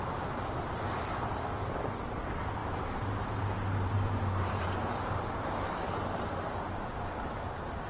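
Steady wind on the microphone over a low rumble that swells about three and a half seconds in, with a couple of loud bumps at the very start.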